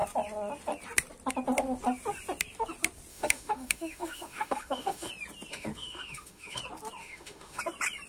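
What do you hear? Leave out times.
A group of young chickens clucking with many short, high, falling peeps, among sharp taps of beaks pecking.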